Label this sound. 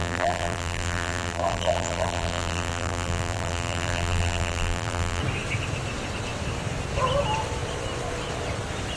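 animal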